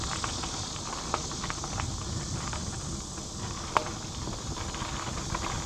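Mountain bike running fast down a steep dirt singletrack: tyres on dirt and a steady wind rumble on the bike-mounted microphone, broken by a few sharp knocks and rattles of the bike over bumps. The loudest knock comes about four seconds in.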